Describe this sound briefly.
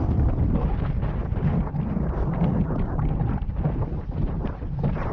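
Heavy wind buffeting the microphone over the rush and splash of water along the hull of a racing sailboat moving fast under sail.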